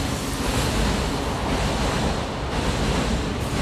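Interior of a 1970s JNR Yokosuka Line electric train on the move: a steady rumble of wheels on rail and running noise that swells and eases slightly.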